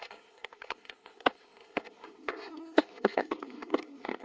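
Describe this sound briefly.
Close handling noise.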